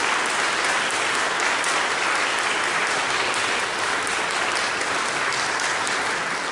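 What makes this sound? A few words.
applause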